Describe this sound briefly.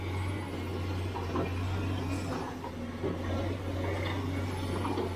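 Sumitomo SH490 hydraulic excavator's diesel engine running with a steady low hum while it loads earth into a steel tipper trailer, with scattered knocks of soil and stones dropping into the trailer bed.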